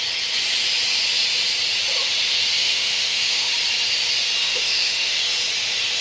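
Steady high-pitched hiss of a forest insect chorus, unbroken and even in level.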